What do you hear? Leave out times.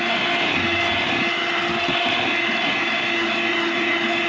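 Electric hand mixer running at one steady speed, its beaters whipping chilled cream in a stainless steel bowl, with a constant motor hum over the whirring.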